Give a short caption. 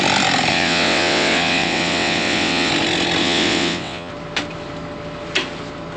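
Chainsaw revving up and down several times.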